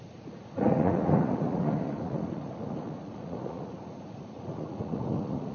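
Thunder: a sudden loud clap about a second in that rolls on as deep rumbling, swelling again a few seconds later before fading.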